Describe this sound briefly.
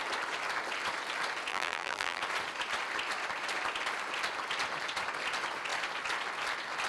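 A large audience applauding steadily, a dense even clapping with no let-up.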